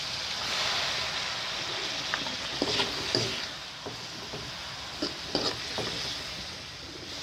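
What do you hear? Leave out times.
Water spinach sizzling as it is stir-fried in a metal wok, a metal spoon scraping and clicking against the pan.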